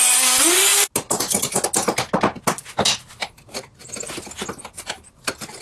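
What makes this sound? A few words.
router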